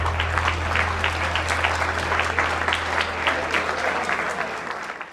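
Audience applauding in a room, many overlapping hand claps over a low steady hum, fading out to silence near the end.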